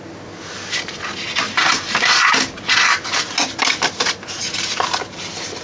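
Paper pattern pieces being picked up off a cutting mat and gathered together by hand: irregular crisp rustling and crackling of paper, loudest about two and a half seconds in.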